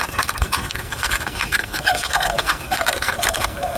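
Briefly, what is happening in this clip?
Hard plastic toy parts clicking and knocking as the shell pieces of a toy auto rickshaw are handled and pressed together by hand.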